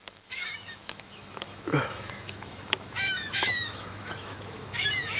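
A flock of gulls calling overhead in three short bursts of squawking calls, with a few sharp clicks in between.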